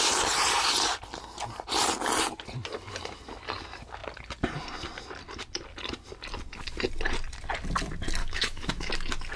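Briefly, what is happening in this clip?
Close-miked eating: a person biting and chewing food, with many small clicks and several louder noisy bursts.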